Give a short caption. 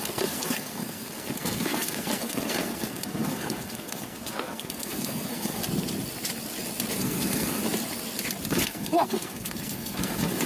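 Polygon Siskiu T7 mountain bike riding down a dirt forest singletrack: tyres rolling and crunching over dirt and dry leaves, with constant rattling clicks from the bike.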